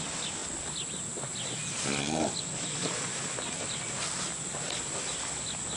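A horse gives one short, low nicker about two seconds in.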